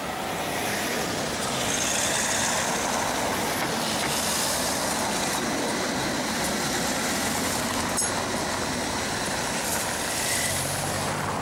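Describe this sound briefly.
Tatra T3 trams running along street track, a steady rumble of wheels and motors mixed with street traffic.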